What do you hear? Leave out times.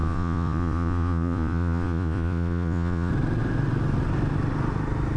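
Royal Enfield Himalayan 450's single-cylinder engine running steadily while riding, with road and wind noise.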